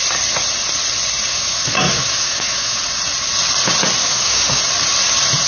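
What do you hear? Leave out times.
Chopped red onion sizzling in a stainless steel frying pan while a spatula stirs it, knocking and scraping against the pan every so often.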